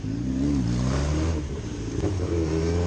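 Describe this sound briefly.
Sport motorcycle engine running in slow traffic.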